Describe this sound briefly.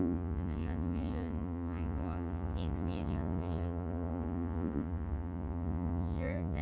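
Aston Martin DB11's 4.0-litre twin-turbo V8, heard from inside the cabin while driving.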